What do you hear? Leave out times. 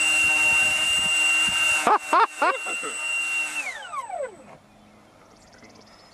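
The electric motor and four-blade propeller of a thrust-vectoring RC delta model running up on the bench-style hand hold.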